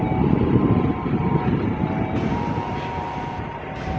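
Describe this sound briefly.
Twin-engine jet airliner at takeoff thrust, heard from behind as it begins its takeoff roll.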